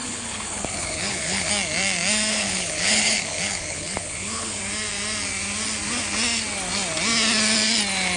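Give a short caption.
Small glow-fuel engine of a vintage 1/8-scale Todoroki Road Ace radio-controlled car running hard, its pitch rising and falling as the car speeds up and slows.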